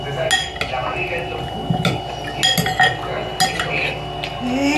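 A metal spoon stirring shrimp ceviche in a bowl, with irregular clinks of the spoon against the bowl's side.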